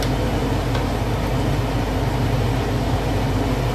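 Egg rolls sizzling steadily as they shallow-fry in oil in a pan, over a steady low fan hum, with a couple of light tong clicks early on.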